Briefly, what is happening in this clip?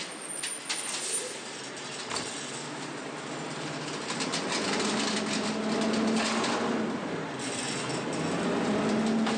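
Diesel garbage truck, a Condor with an Amrep HX-450 automated side loader, running and revving as it pulls up and lifts a cart with its arm.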